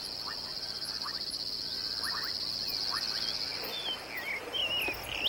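A night chorus at a waterhole: insects keep up a steady, high, finely pulsing trill, with frogs giving short scattered chirps. In the last second or two, a few wavering bird calls come in.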